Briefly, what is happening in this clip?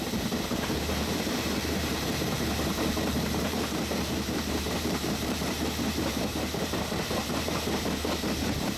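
Passenger carriage of the CT273 steam train running along the line, heard at an open window: a steady rumble of wheels on the rails with clickety-clack.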